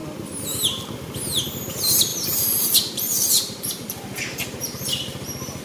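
A quick series of shrill, high-pitched chirping calls, each one falling in pitch. They come thickest and loudest in the middle, then thin out.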